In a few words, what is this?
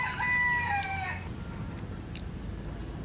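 rooster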